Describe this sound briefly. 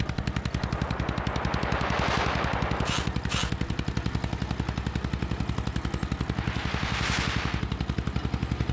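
Allgaier A22's single-cylinder diesel engine working under load as it pulls a two-furrow plough, its exhaust a rapid, even string of beats.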